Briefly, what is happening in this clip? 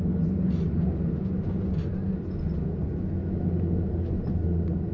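Bus engine and road noise heard from inside the cabin while climbing a hill road.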